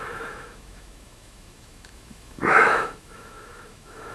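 A person breathing close to the microphone, soft breaths about once a second, with one much louder, sharper breath a little under three seconds in.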